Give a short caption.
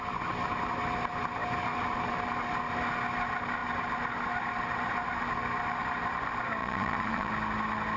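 V8 engine of a tunnel-hull jet boat running loud and steady at speed.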